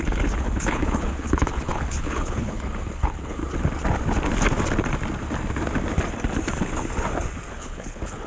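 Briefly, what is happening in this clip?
Mountain bike descending a dirt forest trail: tyres rolling over dirt and roots with frequent rattles and clicks from the bike, and wind buffeting the camera's microphone.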